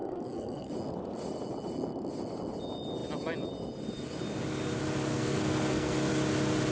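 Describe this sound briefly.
Wind and sea rush on an open fishing boat with faint voices.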